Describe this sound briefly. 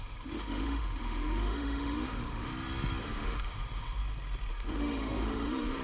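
Off-road motorcycle engine revving up and falling back over and over as the throttle is opened and closed, over a heavy low rumble.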